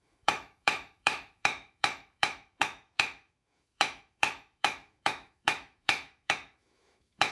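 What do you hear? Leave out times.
Blacksmith's hand hammer striking red-hot steel on an anvil, drawing out a tapered hook tail.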